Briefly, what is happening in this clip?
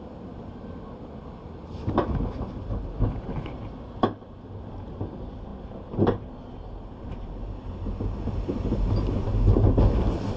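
Log flume boat running along its water channel.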